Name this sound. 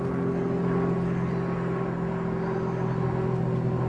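motor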